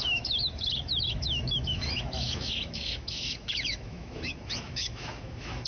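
Small caged brown songbird singing: a fast twittering run of high chirps over the first two seconds, then rougher bursts and a few sharp, isolated rising notes toward the end.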